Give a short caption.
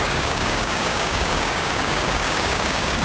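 Heavy rain falling steadily on banana leaves and palm fronds, a dense, even hiss.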